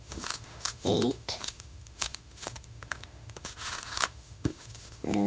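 Crinkly rustles and crackles of foam-stuffed paper squishies being picked up, moved and squeezed by hand. A short steady pitched tone is held near the end.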